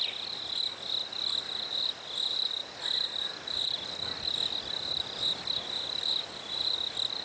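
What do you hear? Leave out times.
Crickets chirping in a steady, rapidly pulsing high trill that keeps on without a break.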